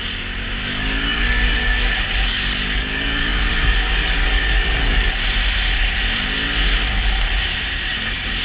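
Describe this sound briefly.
Can-Am Renegade XMR 1000's Rotax V-twin engine revving up and down over and over as the ATV is ridden, with a steady low rumble underneath.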